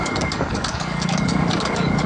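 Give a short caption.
Bull buffalo's hooves clopping rapidly on a hard road, with an engine running steadily underneath.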